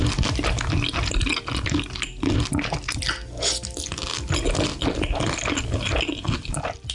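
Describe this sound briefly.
Wet slurping and chewing of cream-sauce pasta noodles, with sticky smacking mouth sounds coming in quick, irregular succession.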